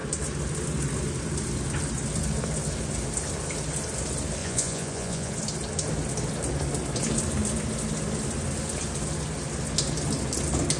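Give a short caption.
Shower running.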